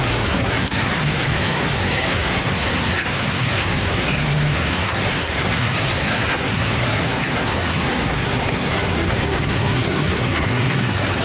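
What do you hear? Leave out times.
Hot oil sizzling steadily as small insects deep-fry in a wide wok, a dense rain-like crackle, with a low steady hum underneath.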